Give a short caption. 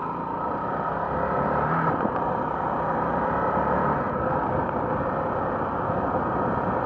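Harley-Davidson Sportster V-twin running as the bike accelerates along the road, mixed with wind rush over the on-board camera's microphone.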